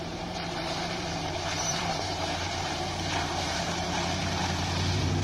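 Straight-piped 4.4-litre V8 (BMW M62B44) of a 2005 Range Rover L322 running at low revs with a steady exhaust note as the truck crawls across muddy ground, getting louder toward the end as it comes closer.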